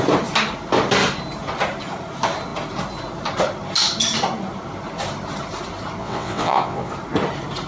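Irregular knocks, clicks and clunks of objects being handled and set down, the loudest a little over half a second in and again about six and a half seconds in.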